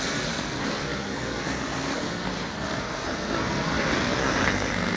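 Engines of several motocross bikes running on a dirt track, a steady, dense engine noise.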